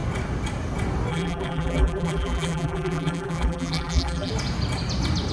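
Steady ticking at about four ticks a second over the low murmur of a crowd in a large hall, with a short run of high chirps about three and a half seconds in.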